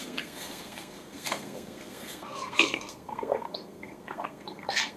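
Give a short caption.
Close-miked eating sounds: bites into a sauced fried chicken drumstick and wet chewing, with irregular sharp smacks and clicks from the mouth.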